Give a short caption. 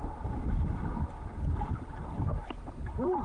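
Lake water heard through an action camera held underwater.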